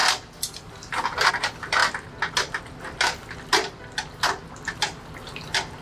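Long cooking chopsticks clinking and knocking against the metal noodle baskets of a ramen noodle boiler as thin noodles are stirred in the boiling water, with irregular clatters over a steady low rumble.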